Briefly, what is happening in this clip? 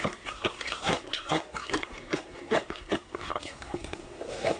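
Ice dusted with matcha powder being bitten and chewed close to lapel microphones: a dense, continuous stream of crunching crackles.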